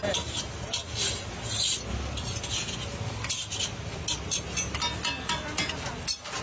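A metal spatula scraping and tapping on a flat dosa griddle as dosas are folded and lifted off, in irregular sharp strokes over a steady low rumble.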